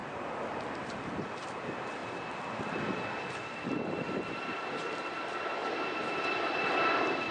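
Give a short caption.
Steady engine noise that grows slowly louder.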